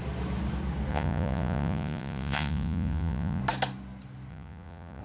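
Machete blows chopping into a stick of firewood: three sharp chops about a second and a half apart, the second and third the loudest. A steady low hum runs underneath and drops away after the third chop.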